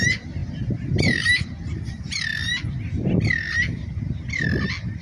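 Gull calling five times, about a call a second, each call a harsh note that slides down in pitch. A low rumble runs underneath.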